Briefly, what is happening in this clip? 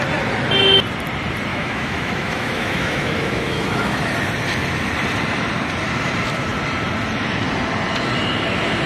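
Steady road traffic noise on a busy city street.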